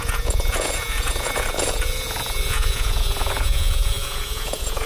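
Wind buffeting the microphone in gusts, with the inflated plastic bags of a wind-filled sculpture rustling and crackling.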